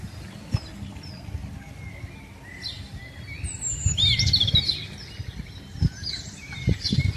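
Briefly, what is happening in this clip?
Small songbirds singing and chirping.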